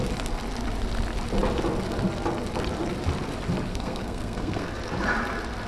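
Egg-battered slices of squid sundae (stuffed squid sausage) sizzling in shallow oil on a flat griddle, with a steady crackle of spattering oil.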